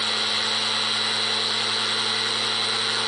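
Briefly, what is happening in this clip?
Small electric grain grinder running steadily while grinding grain, its motor giving an even, high whine.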